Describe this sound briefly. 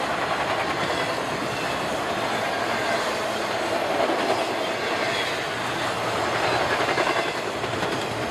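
BNSF intermodal freight train of trailers on flatcars rolling past close by at speed: a steady rumble and clatter of steel wheels on the rails, swelling and easing slightly as the cars go by.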